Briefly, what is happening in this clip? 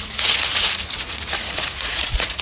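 Dry leaves and twigs crackling and rustling as they are rummaged by hand and trodden barefoot, in a dense, irregular run of crackles.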